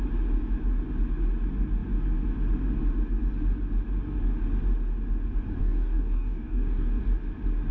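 Vauxhall Astra GTC driving along at a steady pace: a continuous low rumble of road and engine noise with no change in pitch.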